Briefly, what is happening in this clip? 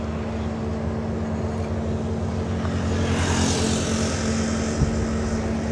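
An engine running steadily with a constant hum, as vehicles pass by on the road.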